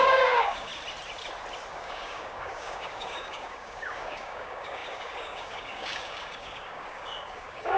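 African elephant trumpeting: a brief call right at the start and a longer call beginning about seven and a half seconds in, with a steady outdoor hiss between them.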